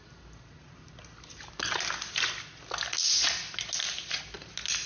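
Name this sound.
slime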